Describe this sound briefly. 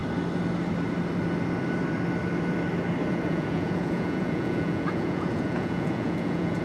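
Jet airliner's engines and the rush of air heard inside the passenger cabin on approach: a steady, even roar with a constant low hum and a fainter high whine.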